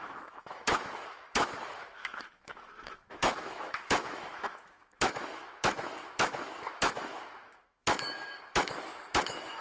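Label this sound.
handgun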